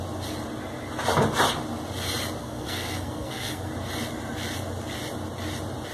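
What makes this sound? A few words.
safety razor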